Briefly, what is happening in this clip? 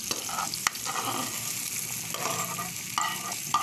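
Metal ladle stirring thick mung bean soup in a stainless steel pot.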